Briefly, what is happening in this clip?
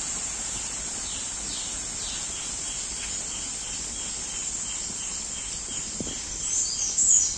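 Outdoor nature ambience.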